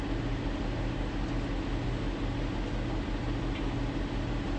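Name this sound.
boat engine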